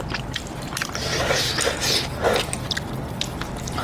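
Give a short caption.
Close-up eating sounds: biting and tearing meat from a spiced sheep's head and jawbone, with wet chewing and smacking in irregular bursts.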